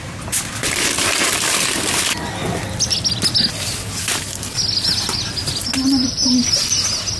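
Hands working a leaf wrapping and wet clay: a loud rustling stretch early on, then a few sharp pats. Small birds chirp in the background through the second half.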